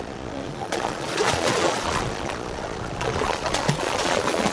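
Water splashing in a small swimming pool as a child swims and kicks, an uneven run of splashes.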